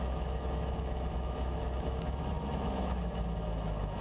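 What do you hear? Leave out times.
Dune buggy engine running as it drives over the sand, its pitch rising and falling with the throttle.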